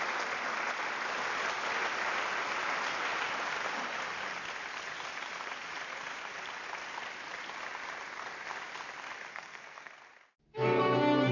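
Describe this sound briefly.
Concert audience applauding steadily.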